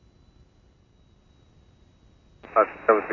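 Dead silence on the intercom audio for nearly three seconds, then a voice comes in over the aircraft radio near the end, thin and narrow-sounding.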